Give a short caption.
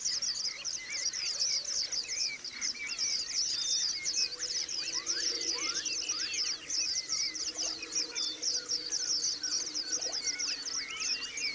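Pleci (white-eye) singing in a dense, unbroken stream of very fast high notes, the rolling 'ngerol' style used in recordings to train caged pleci, with other birds' scattered chirps and short slurred calls beneath.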